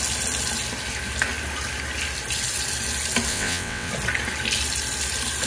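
Bathroom sink tap running steadily into the basin. Its hiss brightens and dulls in stretches of a second or two, with a couple of faint clicks.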